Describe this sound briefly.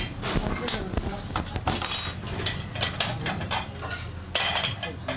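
Porcelain plates and metal utensils clinking and clattering as a cook works the serving counter, with the meat on a wooden carving board.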